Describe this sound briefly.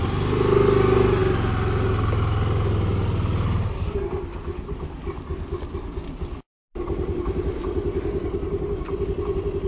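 Motorcycle engine running steadily while the bike is ridden.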